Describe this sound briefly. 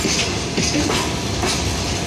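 Freight train's open-top wagons rolling past at speed, their steel wheels clattering and knocking over the rail joints in a continuous irregular clickety-clack.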